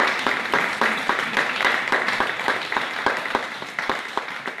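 Audience applauding, with loud, evenly timed claps about four a second standing out above the general clapping, slowly dying away.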